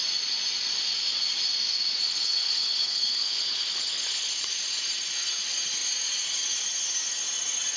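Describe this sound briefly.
Container freight wagons rolling past over points, wheels rushing steadily on the rails.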